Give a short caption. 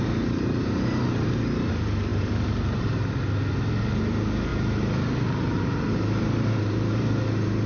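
Quad bike (ATV) engine running under throttle as it is ridden off-road, the revs rising and falling.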